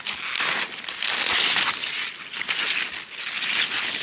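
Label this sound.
leaves rustling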